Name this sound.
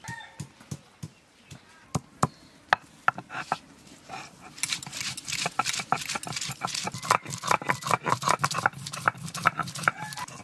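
grinding stone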